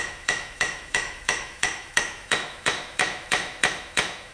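A new valve stem seal being tapped onto its guide in the BMW M70 V12's cylinder head with a metal seal-installer tool: twelve light, evenly spaced metallic taps, about three a second, each with a short ring.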